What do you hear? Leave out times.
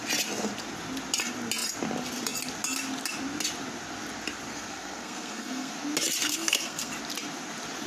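Metal spoon scraping and clinking against a stainless steel plate of noodles, in irregular scattered strokes.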